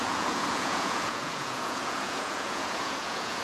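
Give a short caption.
Road traffic noise.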